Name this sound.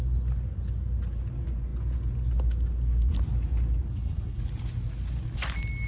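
metal detector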